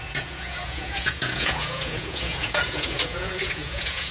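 Kitchen clatter around a pot on a gas stove: a few sharp clicks and knocks, about four in the first three seconds, over a steady low hum and hiss.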